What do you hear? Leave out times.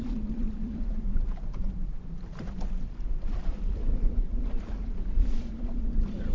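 Wind buffeting the microphone on a boat, with a steady low hum running underneath that drifts a little in pitch, and a few faint clicks.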